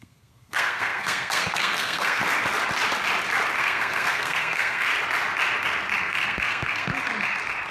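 The last piano chord dies away, and about a second and a half in an audience breaks into applause. The applause stays steady for several seconds and fades out near the end.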